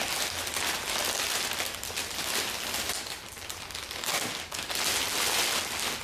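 Plastic poly mailer bag crinkling and crackling as it is pulled and torn open by hand, with a sharp loud crackle about four and a half seconds in.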